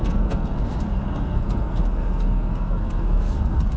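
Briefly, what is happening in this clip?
Car driving.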